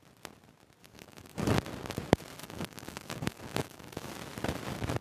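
Scattered sharp clicks and crackling, with a short rush of noise about one and a half seconds in.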